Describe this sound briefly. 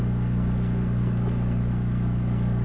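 Generator engine running at a constant speed with a steady drone, powering the boat's LED flood lights.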